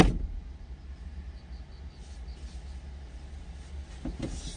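A single sharp slap a moment in, a hand swatting at a mosquito inside a truck cab, over a steady low rumble from the idling truck engine. A few brief rustles near the end.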